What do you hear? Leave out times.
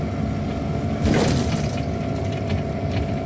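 Interior of an MCI D4500CL coach under way: its Caterpillar C13 ACERT diesel engine and road rumble run steadily with a steady whine over them.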